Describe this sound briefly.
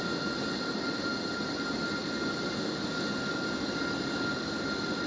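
AV-8B Harrier II jet engine, a Rolls-Royce Pegasus turbofan, running at high power on the runway.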